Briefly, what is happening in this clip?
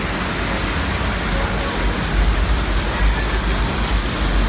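Steady rush of falling and splashing water from water-park play fountains and spouts.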